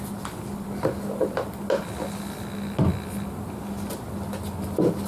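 Scattered light taps and knocks of a small wooden radio cabinet being handled while a loose joint is glued, with a dull knock about three seconds in and the loudest, sharper knock near the end. A faint steady hum underneath.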